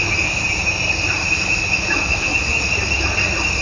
桃米巷, 桃米里 - Frogs sound
Ecological pool, Frogs chirping
Zoom H2n MS+XY
Puli Township, 桃米巷16號